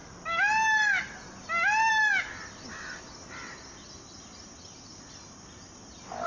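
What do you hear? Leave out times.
Indian peafowl (peacock) calling loudly, a wailing call that rises and falls in pitch.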